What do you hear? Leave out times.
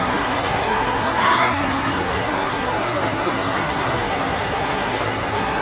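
Steady city traffic noise.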